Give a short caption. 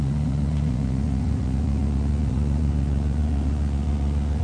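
BMW i8's 1.5-litre turbocharged three-cylinder engine idling steadily, low and even, with no revving.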